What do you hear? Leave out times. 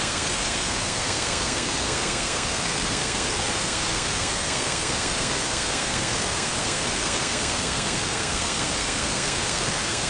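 Loud, steady static hiss with nothing else in it, strongest in the highest pitches: noise from a corrupted video file where the recorded audio should be.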